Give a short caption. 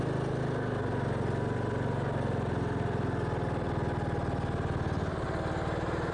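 Yardworks 439cc OHV lawn tractor engine, just started, running steadily without surging. The fault that made it surge and die was cured by clearing dirt from the carburetor and fitting a new fuel filter.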